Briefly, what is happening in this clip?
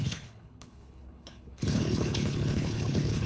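Small 22cc two-stroke engine on a handheld petrol tool, held at high revs.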